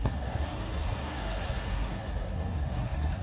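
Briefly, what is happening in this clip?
A motor vehicle's engine idling steadily with a low rumble.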